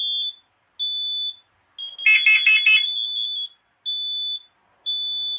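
Home smoke/carbon monoxide alarms sounding in test: a high, piercing beep of about half a second repeats roughly once a second. About one and a half seconds in, a second alarm's faster, lower beeps overlap it for about a second and are the loudest part.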